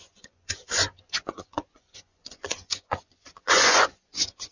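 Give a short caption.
Close-miked eating of braised marrow bones: wet chewing, lip smacks and meat being torn from the bone, in short irregular clicks with a few longer noisy bursts.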